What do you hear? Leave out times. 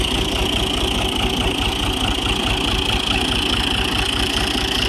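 1989 Fiat 480 Special tractor's three-cylinder diesel engine idling steadily.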